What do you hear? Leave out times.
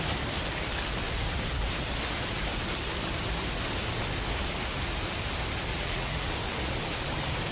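Steady pouring rain.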